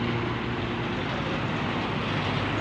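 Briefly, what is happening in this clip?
Diesel engine of a Volvo EW130 wheeled excavator running steadily as it works.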